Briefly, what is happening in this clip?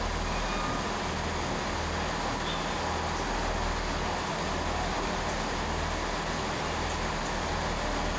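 Steady rumbling noise with uneven low pulsing as the LNER A3 Pacific steam locomotive 60103 Flying Scotsman approaches slowly along the platform.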